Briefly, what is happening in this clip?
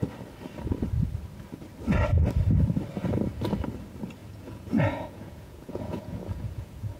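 A chainsaw bar pinched fast in a birch log, the saw not running, while a long lever pries at the log: scattered knocks, scrapes and creaks of wood and tool.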